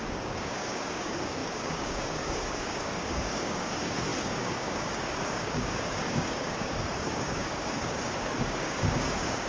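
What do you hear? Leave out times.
Fast, turbulent whitewater of the Rogue River rushing steadily around a rowed raft, a continuous hiss of current, with now and then a brief knock.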